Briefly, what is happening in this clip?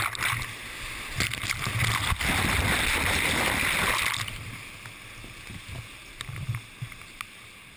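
Rushing whitewater of a class V rapid, heard from a kayak-mounted camera as a steady hiss of churning water.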